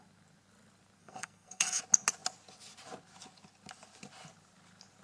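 Clear plastic clicking and crinkling as a cat paws at it: a quick burst of sharp clicks about two seconds in, thinning to scattered taps by about four and a half seconds.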